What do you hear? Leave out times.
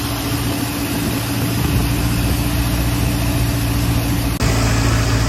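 A boat engine running steadily with a constant hum.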